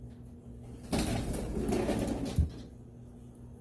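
Rough rustling and rubbing of a cloth towel being handled for about a second and a half, ending in one dull thump as the pistol slide is set down on the towel.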